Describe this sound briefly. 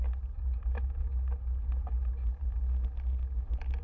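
Steady low rumble of wind buffeting a bike-mounted camera's microphone while riding a bumpy dirt trail, with scattered knocks and rattles from the bike.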